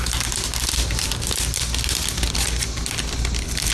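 A clear plastic bag crinkling as it is handled, a dense run of short, sharp crackles.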